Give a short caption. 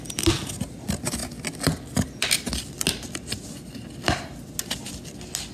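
Cardboard damage counters being punched out of a die-cut sheet one at a time.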